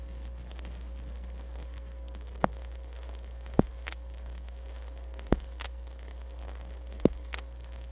vinyl noise
All the track gaps from a record of the 60's cut together for some extended lofi record noise.
crackle, dust, hiss, lofi, lp, noise, pop, record, static, surface-noise, turntable, vintage, warm